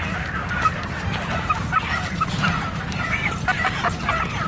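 Live chickens clucking, many short calls overlapping, with a few light knocks among them.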